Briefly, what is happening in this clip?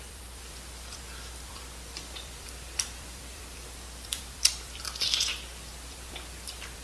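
Cooked blue crab shells snapping and crackling as the meat is picked out by hand.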